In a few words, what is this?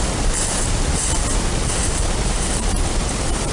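ambient noise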